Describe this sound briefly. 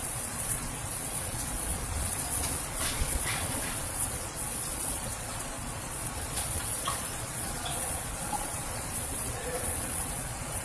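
A wet, soapy scrub sponge being rubbed over hands and forearm during a surgical hand scrub: a steady wet rubbing and lather sound with a few small crackles.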